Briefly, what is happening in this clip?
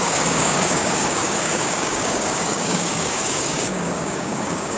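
Waterfall in heavy monsoon flow: a steady rush of falling water.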